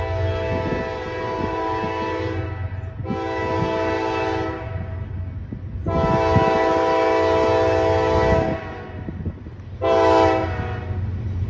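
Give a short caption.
Lead CSX diesel locomotive's multi-note air horn sounding for a grade crossing: several long blasts.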